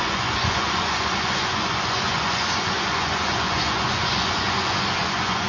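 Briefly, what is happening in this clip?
Mabuhay Star electric kettle heating water toward the boil.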